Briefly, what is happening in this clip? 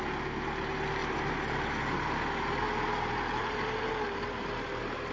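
Farm tractor's diesel engine working hard under load as the tractor and its trailer churn through deep mud, the engine note wavering up and down. The sound changes abruptly a few times as the footage cuts.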